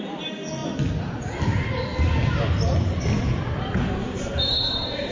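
Gymnasium sound of a basketball game in play: a basketball bouncing on the hardwood under the voices of players and spectators, echoing in the hall. About four and a half seconds in, a short high referee's whistle stops play.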